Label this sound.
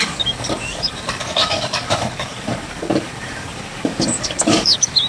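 rooster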